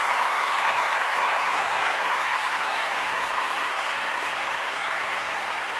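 Crowd applause: steady, dense clapping that eases off slightly and cuts off abruptly right at the end.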